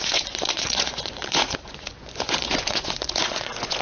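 A 1988 Score baseball card pack's paper wrapper being torn open and peeled apart by hand: irregular crinkling and tearing, with the sharpest tear about one and a half seconds in.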